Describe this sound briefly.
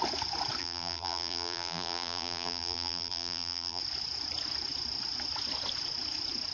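Water trickling and running, under a steady high-pitched insect chorus.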